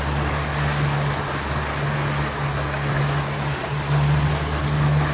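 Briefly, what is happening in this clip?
Yamaha outboard motor on an aluminium dinghy running under way with a steady low drone, over the rush of water and wind.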